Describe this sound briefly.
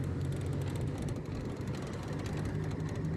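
Cabin noise of a moving bus at highway speed.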